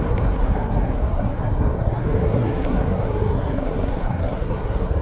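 BMW G310 GS single-cylinder motorcycle engine running while riding, with steady wind and road noise.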